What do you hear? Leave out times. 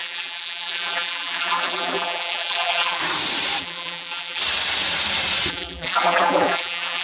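A CNC plasma cutter's torch cutting aluminum sheet: a loud, steady hiss of the arc and cutting air that cuts off and restarts several times as the torch moves between cuts.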